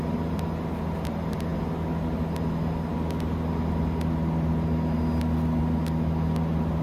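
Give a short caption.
Cessna 152's Lycoming O-235 four-cylinder engine and propeller running steadily at cruise power in flight, heard from inside the cockpit as a loud, even drone.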